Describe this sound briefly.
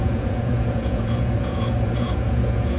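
Open-comb double-edge safety razor scraping stubble off the lathered upper lip in quick, short strokes.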